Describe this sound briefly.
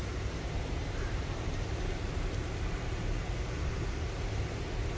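Engine of a four-wheel-drive vehicle pulling steadily at low speed up a steep rocky grade, heard from inside the cab as a steady, low engine noise.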